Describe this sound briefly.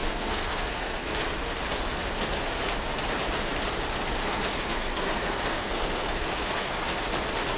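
Steady rain falling: an even hiss made of many small drop impacts, unchanging throughout.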